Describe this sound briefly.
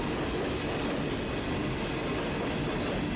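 Empty Norfolk Southern coal hopper cars rolling past at close range: a steady rumble and clatter of steel wheels over the rails, with faint wheel squeal now and then.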